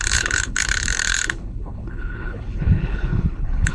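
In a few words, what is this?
fishing reel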